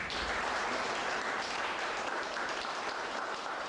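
Audience applauding, the clapping starting abruptly all at once and carrying on steadily.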